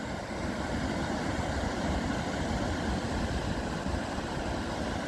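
Steady rushing of water pouring over the wide, stepped rock ledges of the Trappstegsforsen waterfall.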